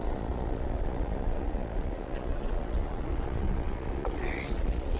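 Wind buffeting the microphone: a steady, gusting low rumble with one brief tick about four seconds in.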